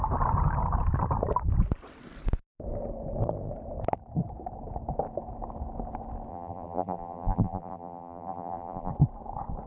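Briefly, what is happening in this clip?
Muffled underwater sound picked up by a camera in its waterproof housing: water gurgling and sloshing around it as a swimmer moves and dives, over a steady low hum.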